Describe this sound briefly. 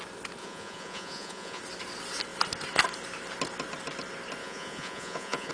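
Irregular sharp clicks and taps.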